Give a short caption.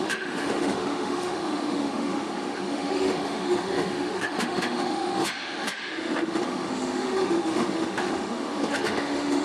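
A hand block knocked again and again against the edge of a tall stack of paper sheets to jog the sheets flush, in quick, irregular taps. A steady machine hum runs underneath.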